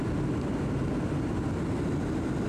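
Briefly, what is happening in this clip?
Steady cabin noise inside a Boeing 737-700 descending on approach: the rumble of its CFM56-7B turbofan engines and rushing airflow, heaviest in the low end and unchanging.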